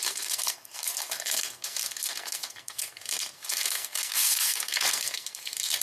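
Clear cellophane packaging crinkling as it is handled, in irregular crackles that are busiest about four seconds in.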